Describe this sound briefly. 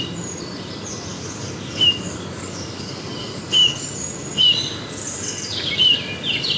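European bullfinch calling.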